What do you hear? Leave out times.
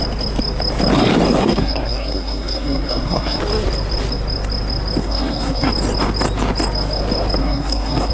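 Crickets chirping steadily in a fast, pulsing high trill, with scissors snipping and crunching through a dry sheepskin hide in short clicks.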